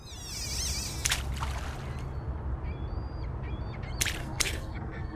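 Harsh, crow-like bird caws, about five short calls scattered through, with a warbling high call near the start, over a steady low rumble.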